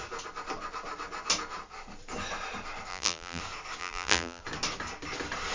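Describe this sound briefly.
Hand sanding of old, worn wooden chair parts.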